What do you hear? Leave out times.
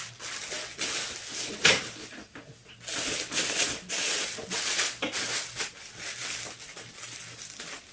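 Plastic packaging crinkling and rustling in irregular bursts as clothes in clear polybags and a plastic mailer bag are handled and opened.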